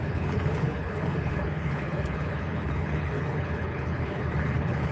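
Steady low drone inside a Volkswagen Logus at highway speed: tyre and road noise with the hum of the front wheel bearing, which the owner says is worn and singing.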